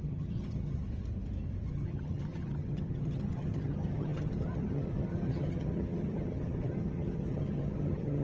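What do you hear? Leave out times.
Jet airliner cabin noise while the plane taxis on the ground.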